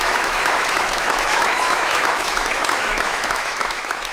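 Applause, many hands clapping in a dense patter that thins and fades away near the end.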